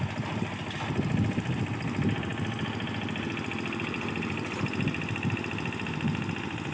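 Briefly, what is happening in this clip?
Diesel engine of a small self-propelled wheat reaper-binder running as it cuts standing wheat.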